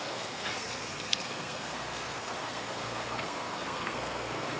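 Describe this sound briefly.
Steady outdoor noise hiss.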